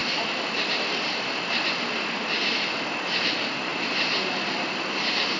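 A chorus of night-singing insects: high, rhythmic pulsing calls that repeat about once a second over a steady background hiss.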